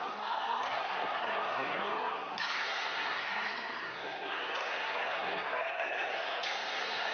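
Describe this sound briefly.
Ball hockey play in an arena: sharp, irregular knocks of sticks, ball and boards ringing through the hall, with players shouting.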